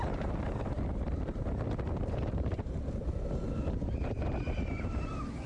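Wind buffeting the microphone: a heavy, gusty low rumble with crackle throughout.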